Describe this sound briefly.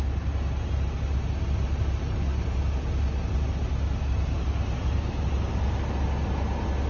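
Steady, loud low engine rumble of a vehicle under way, with a constant rushing noise over it.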